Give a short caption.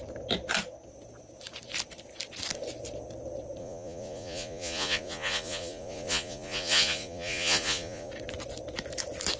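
Thin plastic piping bag filled with clear glitter slime crinkling and tearing as it is pulled open by hand.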